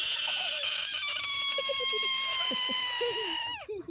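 Bullfrog screaming while held in a hand: one long, continuous high-pitched wail that slowly sinks in pitch and cuts off near the end. This is a frog's distress scream at being grabbed.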